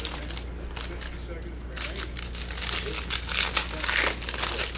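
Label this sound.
card pack wrapper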